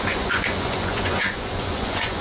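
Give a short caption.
Light clicks and taps of small metal engine parts and hand tools being handled on a workbench during an outboard teardown, about six separate clicks spread unevenly, over a steady low hum.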